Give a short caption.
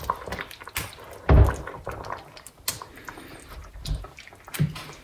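Plastic potato masher pressing boiled potatoes into a pan of hot soup: irregular wet squelches and splashes with short knocks.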